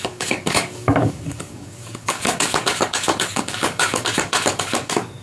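A tarot deck being shuffled by hand: rapid papery card clicks in two runs, with a short pause about a second in, ending about a second before the end.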